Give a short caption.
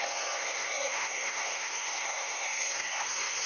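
Cheap Harbor Freight angle grinder starting suddenly and cutting into a Kärcher pressure washer's pump housing. Its whine rises and falls as the disc is pressed into the work.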